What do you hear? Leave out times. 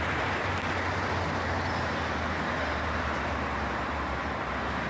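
Low rumble of a distant Sydney Trains T set (Tangara) electric train over a steady outdoor hiss.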